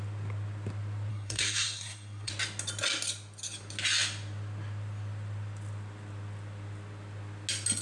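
A spoon scraping and clinking against dishes in several short strokes, over a steady low hum.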